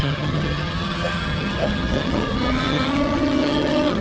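Model offshore powerboat engine running at high revs, a steady whine that rises gradually in pitch.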